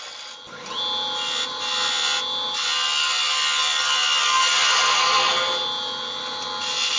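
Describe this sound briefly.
Wood lathe running with a steady whine while a gouge cuts into a spinning wooden blank, in several passes with short pauses between them. Before it, scattered clicks and knocks of a metal chuck being worked by hand.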